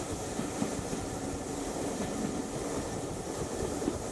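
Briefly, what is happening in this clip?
A passenger train running, heard from an open carriage window: steady wheel-on-rail noise from the coaches mixed with the working of the two BR Standard Class 9F 2-10-0 steam locomotives at its head.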